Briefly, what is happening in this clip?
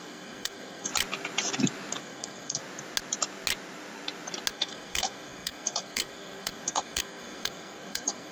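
Computer mouse clicks and keyboard keystrokes, sharp and irregular, some coming in quick runs of several, over a faint steady hum.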